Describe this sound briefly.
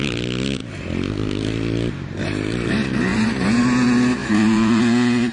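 Motorbike engine revving up and down over and over, its pitch rising and falling in repeated sweeps.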